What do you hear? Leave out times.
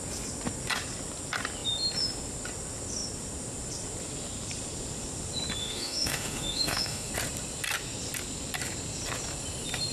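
Forest ambience of insects droning steadily on a high note.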